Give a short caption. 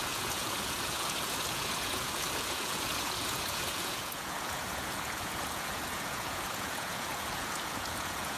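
Floodwater running in a stream down a bush trail.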